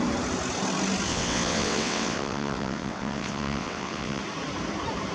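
Street traffic: a steady noise of road vehicles passing, with a faint engine hum.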